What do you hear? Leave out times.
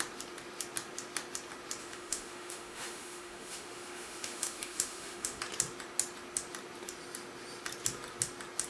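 A new UK three-pin plug wiggled and worked in and out of a new plastic wall socket: its pins and plastic body click and rattle in quick runs of sharp clicks, in four spells with short pauses between. A faint steady hum lies underneath.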